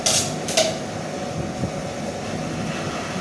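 Cake-decorating turntable spun by hand: two quick pushes in the first second, each a short rush of sound, then the turntable turning on with a low, steady running noise.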